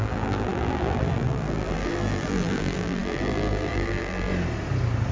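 Suzuki GSX motorcycle engine pulling away and accelerating, its pitch rising and then falling in the middle, with wind rushing past the bike.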